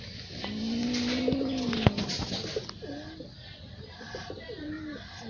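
Kitten giving a low, drawn-out angry yowl lasting almost two seconds, followed by two shorter cries. A sharp knock comes midway through the long yowl.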